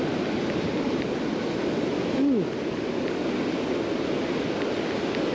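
Ocean surf washing up the beach at the water's edge, a steady rush of breaking waves and foam. About two seconds in, a brief low vocal sound falls in pitch.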